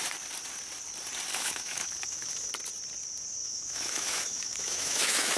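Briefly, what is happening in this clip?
Dry leaf litter crunching and rustling in irregular bursts as someone moves through it, over a continuous high-pitched insect buzz.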